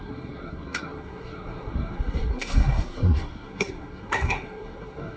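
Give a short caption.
Metal fork clinking and scraping against a ceramic plate while twirling noodles: a handful of sharp, scattered clicks.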